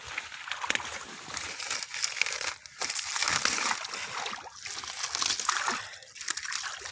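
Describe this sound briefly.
Hands sloshing and scooping through shallow muddy water, with trickling and small splashes as water and mud are stirred.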